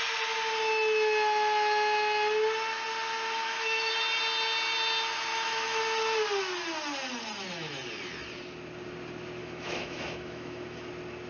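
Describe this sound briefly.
Trim router with a flush-trim bit running at a steady high whine while trimming oak plywood flush with the cabinet edge.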